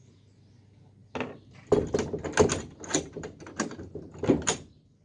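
A metal cage gate banging and rattling, a rapid string of knocks that starts about one and a half seconds in and stops shortly before the end.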